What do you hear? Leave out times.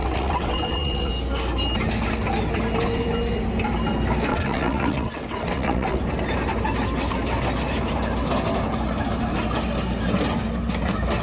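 Diesel engines of a bulldozer and dump trucks working, a steady low engine drone under dense mechanical noise.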